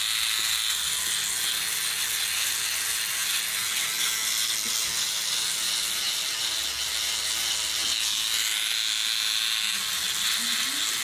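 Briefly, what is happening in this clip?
Electric microneedling pen buzzing steadily as it is worked over the skin.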